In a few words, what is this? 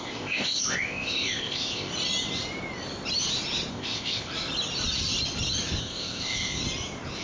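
bird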